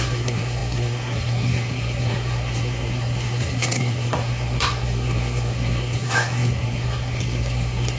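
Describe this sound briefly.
Steady low hum with a few faint clicks and scrapes of a knife working the skin off a raw whole chicken on a cutting board.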